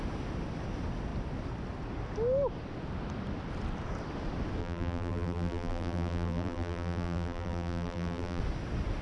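Shallow ocean surf washing and sloshing close to the microphone, with wind buffeting it in a steady, loud noise. A brief rising squeak comes just under two and a half seconds in.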